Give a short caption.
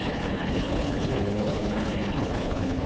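2023 KTM 250 TPI Six Days' single-cylinder two-stroke engine running under way, its pitch repeatedly rising and dropping back as the throttle is opened and closed, with steadier stretches between.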